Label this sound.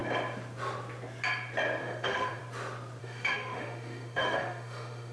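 dumbbell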